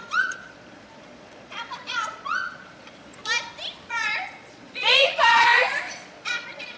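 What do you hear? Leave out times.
Women's voices chanting and calling out in short, high-pitched shouts as a sorority step-show routine.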